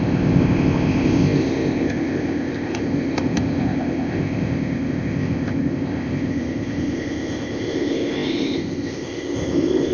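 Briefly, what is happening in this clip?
A motor vehicle engine running steadily.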